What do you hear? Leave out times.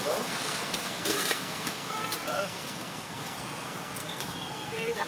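Busy roadside ambience: indistinct background chatter over steady traffic noise, with occasional vehicle horn toots and scattered clicks of steel serving utensils.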